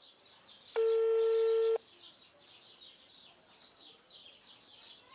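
Telephone ringback tone from a mobile phone while a call waits to be answered: one steady one-second tone about a second in, part of a cycle that repeats about every five seconds. Faint short chirps sound in the background throughout.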